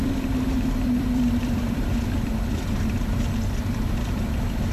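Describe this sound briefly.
Cessna 172's engine and propeller idling during the landing rollout, heard from inside the cabin as a steady low rumble.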